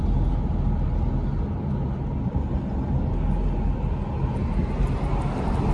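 Steady road noise inside a moving car: a low rumble of tyres and engine, with a single sharp knock near the end.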